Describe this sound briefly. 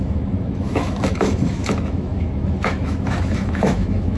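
A cat playing with a crumpled paper ball inside a cardboard box: scattered crackles of the paper and scratches and taps against the cardboard as it bats and bites the ball.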